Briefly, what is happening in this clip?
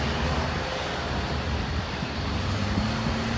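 Long Island Rail Road diesel train of bi-level coaches moving away along the track: a steady low rumble of locomotive engine and wheels on rail, slowly fading.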